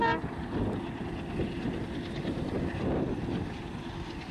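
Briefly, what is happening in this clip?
WDM-3D ALCo diesel locomotive approaching at speed with a growing rumble.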